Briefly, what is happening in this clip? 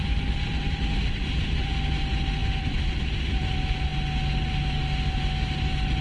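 Sport motorcycle cruising at highway speed: a steady engine drone under heavy wind and road noise on the fairing-mounted camera.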